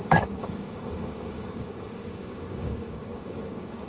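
Low, steady hum of honey bees from an open hive. About a third of a second in comes one short, sharp scrape of a metal hive tool between the wooden frames.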